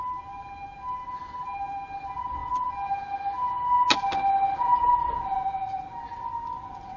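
Passing ambulance siren: a two-tone hi-lo call alternating between a high and a low note, each held well under a second, growing louder to a peak about halfway, then fading. One sharp click about three and a half seconds in.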